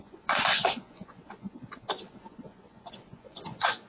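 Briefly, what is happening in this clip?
Computer mouse and keyboard clicking in short irregular clusters of two or three clicks, as a line is drawn vertex by vertex in 3D software.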